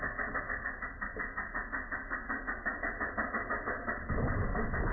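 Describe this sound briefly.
Mountain bike riding over a dirt jump, its knobby tyres rolling on packed dirt.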